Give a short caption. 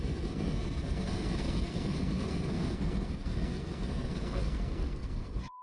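Heavy rain and wind pounding a moving vehicle, with a steady deep rumble throughout.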